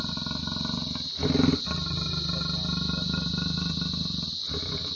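A leopard trapped in a cage, growling as a steady low rumble, with one louder outburst about one and a half seconds in.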